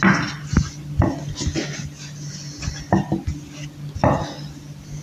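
Wooden rolling pin rolling dough out thin on a wooden chopping board, with several sharp knocks at uneven intervals where the pin strikes the board.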